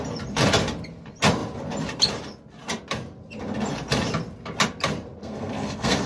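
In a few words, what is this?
car engine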